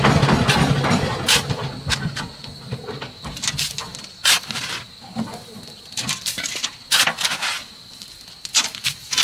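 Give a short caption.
Steel shovel scraping into dry, stony soil and dirt and pebbles spilling off the blade, in irregular strokes with short pauses between.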